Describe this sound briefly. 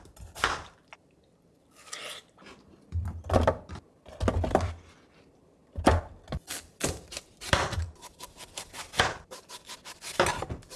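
Chef's knife cutting a whole watermelon on a cutting board: the rind crunches and splits in runs of quick crisp cuts with short pauses between them as the skin is pared off and the flesh sliced.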